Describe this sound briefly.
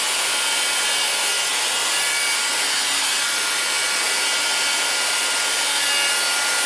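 Hot air gun blowing steadily while it shrinks heat-shrink tubing over a wire splice.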